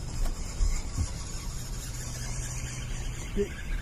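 A steady low mechanical hum under a hiss, with two dull low thumps about a second in and a brief pitched sound near the end.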